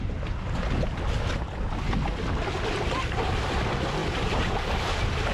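Steady wind buffeting the microphone over the wash of the sea around a boat.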